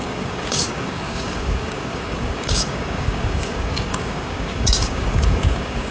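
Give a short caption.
A person eating close to the microphone.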